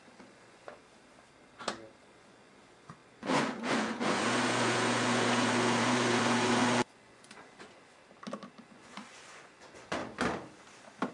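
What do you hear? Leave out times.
Restaurant kitchen prep.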